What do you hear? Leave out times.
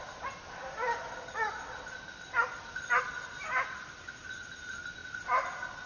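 Petit basset griffon vendéen hounds giving tongue in the cover.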